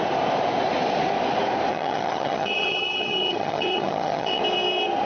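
Heavy traffic passing on a wet, slushy road, a steady rush of tyres and engines. From about two seconds in, car horns sound in several blasts, one longer one followed by shorter ones.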